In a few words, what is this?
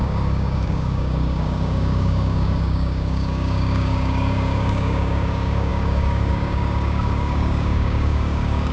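vehicle engine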